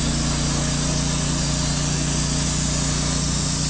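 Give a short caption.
EZ Boardwalk 40 bandsaw mill running on its 21–22 horsepower Honda engine, the band blade sawing a board off a sappy pine cant as the saw head is pushed along the log.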